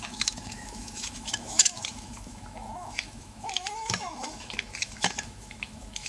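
A cat eating wet food from a plastic bowl: scattered small clicks and wet smacks of chewing and lapping, with a pouch of wet cat food being squeezed out over the bowl.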